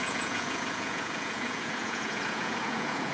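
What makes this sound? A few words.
motor vehicle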